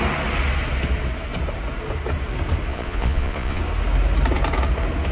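Handling noise from hands working under a car's steering column during reassembly: rustling, with a few sharp small clicks about four seconds in and again near the end.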